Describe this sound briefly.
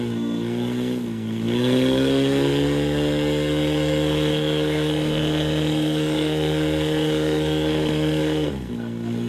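Portable fire pump's engine running hard under load.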